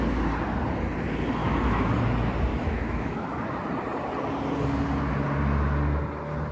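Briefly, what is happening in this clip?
Road traffic: cars driving past close by with a steady rumble of engines and tyres on the road.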